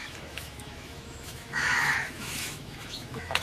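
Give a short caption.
Small climbing perch being scaled and cut against a metal blade, with faint scraping and a few sharp clicks, while birds call around.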